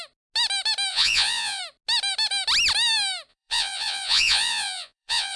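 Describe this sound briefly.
Rubber balloon squeaking, looped as a ringtone.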